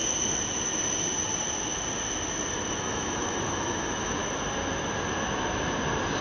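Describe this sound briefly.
E7/W7-series Shinkansen train running into the platform and slowing, a steady rushing rumble as the cars pass.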